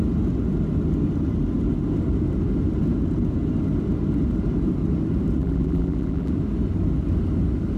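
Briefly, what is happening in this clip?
Boeing 737 airliner touching down.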